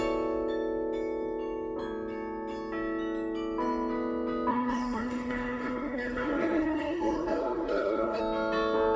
Deinze, Belgique - Deinze carillon
The very great Deinze carillon, played by Charles Dairay. It's a special instrument, sounding like a children's toy. It's because these are special bells, rare and astonishing : major bells.